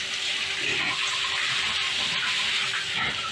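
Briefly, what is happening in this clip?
Domestic pigs grunting and snuffling in short, irregular bursts over a steady hiss of water spraying from a hose, with a faint steady hum underneath.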